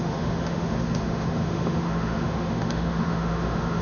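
Steady low background hum of the room, with a few faint ticks.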